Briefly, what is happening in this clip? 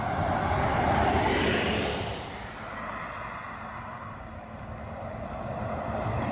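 Articulated city buses driving past one after another.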